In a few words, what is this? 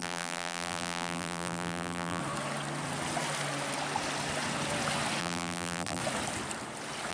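ocean waves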